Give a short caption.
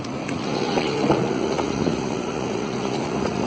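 Homemade go-kart driven by two brushless hoverboard hub motors on e-bike controllers, moving slowly: a motor whine that rises and falls in pitch several times as the throttle and speed change, over a steady rolling noise.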